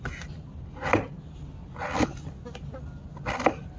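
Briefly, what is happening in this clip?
A miniature kitchen knife slicing a small green vegetable on a tiny wooden cutting board.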